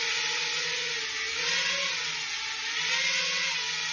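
Small quadcopter's four motors and propellers whirring steadily as it lifts off and hovers, the pitch swelling briefly twice as the throttle is worked.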